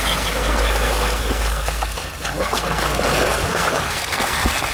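Pond water splashing and churning as someone thrashes about in it: a steady wash of noise with a few sharper splashes near the end.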